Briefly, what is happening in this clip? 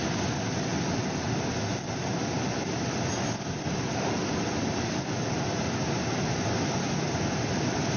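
Bubble-type fruit and vegetable washing machine running, air bubbling up through the water in its stainless steel tank with a steady churning rush.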